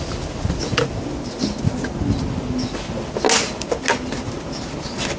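Plastic fuel-mixing bottle being handled: light plastic clicks, a sharp knock about three and a half seconds in as it is set down on the table, and a smaller click just after.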